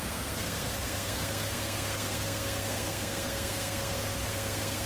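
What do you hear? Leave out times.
Steady noise of a C-130's turboprop engines and rushing air inside the cargo bay with the rear ramp open in flight: a constant low drone with a faint higher whine that fades in and out.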